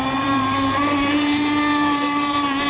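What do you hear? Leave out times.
Radio-controlled racing boat's motor running flat out as the boat speeds around the course, a steady high engine note that wavers slightly.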